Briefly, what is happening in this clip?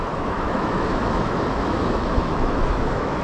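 Wind noise on the microphone over the steady wash of sea waves.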